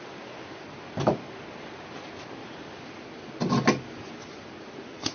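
A few separate knocks and clicks over a steady low hiss: one about a second in, a quick double knock past the middle, and a sharp click near the end.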